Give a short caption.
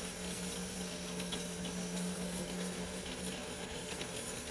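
Metal lathe running steadily while a boring tool cuts the bolt-nose recess in a threaded rifle barrel tenon.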